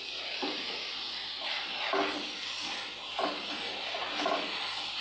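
Onion-and-spice masala with freshly added chopped tomatoes sizzling in a non-stick frying pan, with a steady hiss, while a wooden spatula stirs it in short scraping strokes every second or so.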